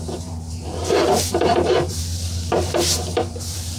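A rigid ABS plastic trim piece being wiped with a microfiber cloth, rubbing and clacking against a hard plastic pan in a series of short knocks and scrapes. A steady low hum runs underneath.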